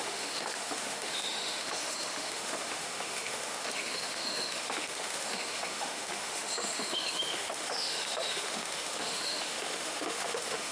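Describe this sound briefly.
Steady rain falling, with many separate drops pattering close by, and faint short high chirps now and then.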